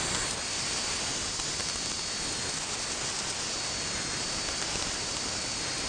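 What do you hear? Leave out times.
Woodland Mills portable band sawmill running as its band blade cuts through a cedar log.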